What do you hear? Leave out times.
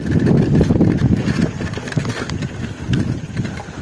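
Mountain bike rolling over a rough, rocky dirt track: tyre noise with frequent small knocks and rattles from the bike, and wind buffeting the microphone.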